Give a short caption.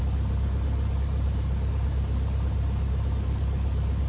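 Piper Warrior's four-cylinder Lycoming engine at full power during the takeoff roll: a steady low drone.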